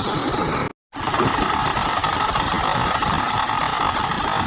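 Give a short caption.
Diesel engines of hydraulic excavators running steadily while they dig.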